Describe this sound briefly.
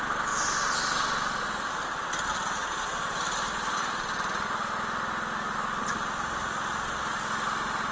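Go-kart engines running steadily during a race over a steady hiss.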